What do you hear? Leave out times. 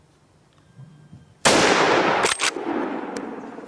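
Three gunshots at driven wild boar.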